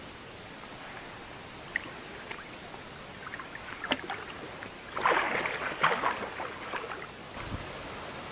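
Water splashing and sloshing as a wels catfish is released by hand beside an inflatable float tube and swims off. A few small splashes start about three seconds in, and the splashing is loudest around five to six seconds in before it dies down.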